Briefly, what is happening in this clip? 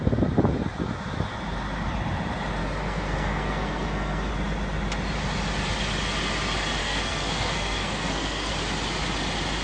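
Air-conditioning unit and blower fan of a Prevost H3-45 coach running steadily: a whirring hiss with a faint whine over a low, even hum.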